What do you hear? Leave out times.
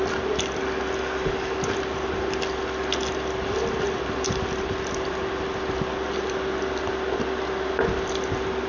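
Wet squishing of rice and curry being mashed and scooped by hand, with small sticky clicks of fingers and mouth while eating.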